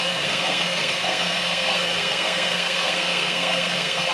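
A 12 V children's ride-on car's stock 12,000 rpm electric drive motors and gearboxes running steadily at full forward, spinning the raised, unloaded rear wheels at about 100 RPM; a steady electric whine with a constant pitch.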